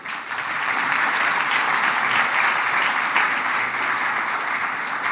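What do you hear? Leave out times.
A large audience applauding.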